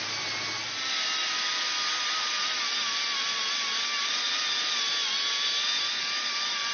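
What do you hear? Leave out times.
Die grinder spinning a green Scotch-Brite roll-lock pad against a small engine's sump cover, scrubbing off old gasket material: a steady high whine over an abrasive hiss. The whine's pitch sags gradually as the pad is pressed in.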